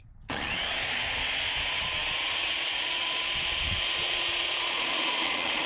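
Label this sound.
circular saw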